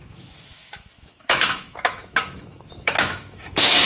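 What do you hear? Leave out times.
Metal parts of a winch and its steel mounting bracket clanking and scraping on a workbench as they are handled and fitted together.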